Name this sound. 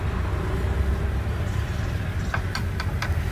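traffic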